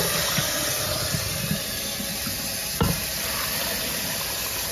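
Cold water running from a kitchen tap into a measuring pitcher, then poured from the pitcher into an Instant Pot's stainless steel inner pot. A single sharp knock sounds about three seconds in.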